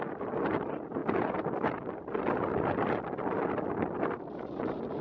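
Wind buffeting the microphone: a steady rushing noise broken by frequent short gusts.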